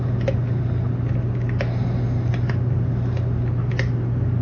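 Light clicks of a hook pick working the spring-loaded pins inside an oval pin-tumbler lock cylinder, a handful of separate clicks as pins are lifted and set. A steady low hum runs underneath.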